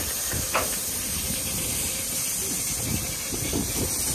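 Small steam tank locomotive standing at the platform, hissing steam steadily, with a single short knock about half a second in.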